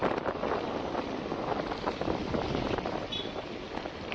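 Wind buffeting the phone's microphone: a steady, rough rumbling noise with no speech.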